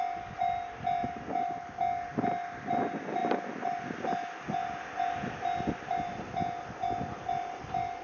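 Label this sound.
crossing bell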